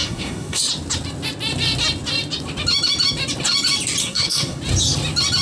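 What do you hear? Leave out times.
Zebra finches calling.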